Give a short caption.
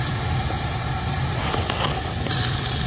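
Gas water heater burner firing: a steady rushing hiss over a low rumble, with a faint steady hum.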